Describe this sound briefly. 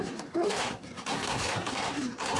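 East European Shepherd puppies eating from metal bowls, with crunching, clinking bowls and a few short puppy yelps.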